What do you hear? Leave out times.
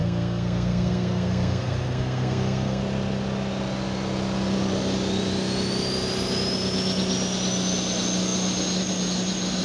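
Super stock diesel 4WD pulling truck running hard under load.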